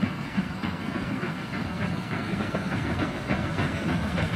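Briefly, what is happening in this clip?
Somerset & Dorset Joint Railway 7F 2-8-0 steam locomotive No. 53808 hauling coaches toward the platform: a steady hiss of steam and rumble of the train growing steadily louder as it draws near.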